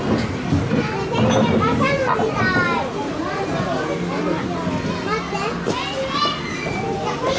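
Several children's voices chattering and calling out over one another.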